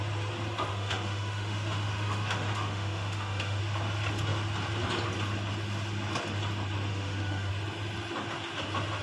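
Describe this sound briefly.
Komatsu hydraulic excavator's diesel engine running steadily as it works, a continuous low hum with a few faint clanks.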